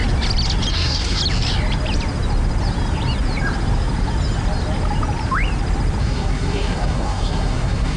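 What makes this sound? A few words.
birds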